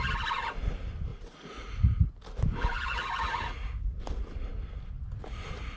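Fishing reel ticking fast in three bursts of about a second each as a hooked carp is played on the rod, over low handling bumps and rumble.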